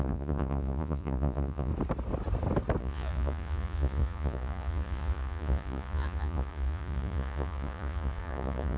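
Wind rushing through an open car window at road speed, buffeting the microphone in a loud, deep rumble with constant irregular flutters.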